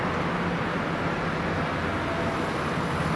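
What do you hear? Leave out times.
Steady hum of road traffic, cars running on the road below.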